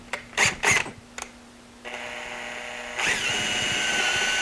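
Makita cordless drill: a few sharp clicks as its keyless chuck is twisted by hand, then the motor starts running about two seconds in and gets much louder with a steady high whine about three seconds in.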